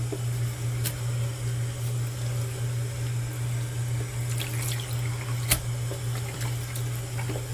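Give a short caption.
Tap water running into a sink as a wig is rinsed under it to get the fabric softener out. A few light knocks sound over the flow.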